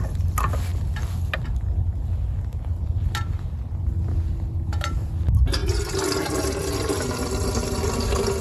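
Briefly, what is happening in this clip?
A few light clicks and knocks as small wood chips are dropped into a folding stainless steel wood stove.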